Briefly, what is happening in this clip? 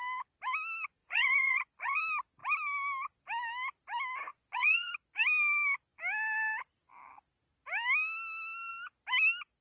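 Newborn puppies crying while nursing.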